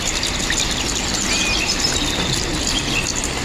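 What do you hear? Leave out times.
Steady rain falling outside, with birds chirping in short trilled bouts now and then. A few drops tick sharply.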